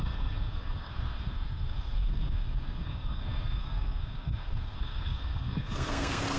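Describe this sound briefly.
Rushing, splashing water around legs wading through a river current.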